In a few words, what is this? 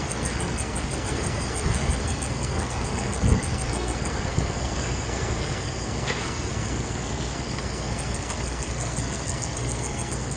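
insects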